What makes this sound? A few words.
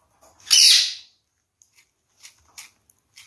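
parakeet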